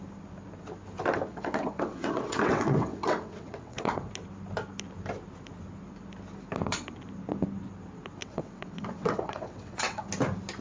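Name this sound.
plastic packaging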